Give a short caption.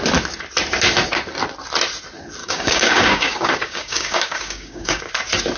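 Sheets of A4 office paper being leafed through and turned one after another, rustling and crinkling in irregular bursts. The paper is dented and torn by bullet impacts.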